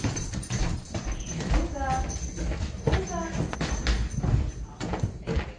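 A Keeshond puppy's claws clicking and scrabbling on a hardwood floor as it tugs and drags a pillow, with two short high-pitched vocal sounds about one and a half and two and a half seconds in.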